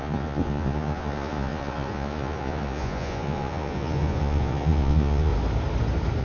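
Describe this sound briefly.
Heavy dump truck's diesel engine running, its rumble rising and falling as it works.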